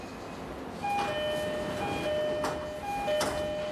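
E231 series train's door chime: a two-note high-then-low chime, played three times as the sliding passenger doors open. A few sharp clunks from the door gear come in among the notes.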